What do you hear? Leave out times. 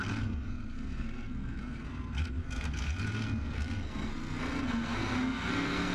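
Demolition derby car's engine running loudly and revving as the car drives, heard from on board, with rattling and mechanical noise around it.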